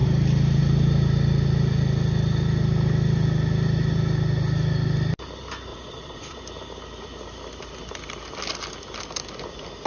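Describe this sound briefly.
A knife chopping garlic on a plastic cutting board.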